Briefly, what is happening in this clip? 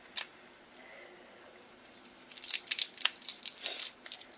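King crab leg shell cracked and snapped apart by hand.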